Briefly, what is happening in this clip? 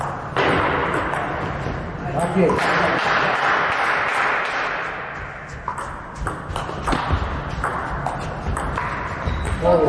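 Table tennis ball clicking off the bats and table in quick rallies, with short breaks between points.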